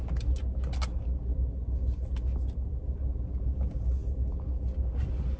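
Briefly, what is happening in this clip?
Car engine idling, heard inside the cabin as a low steady rumble.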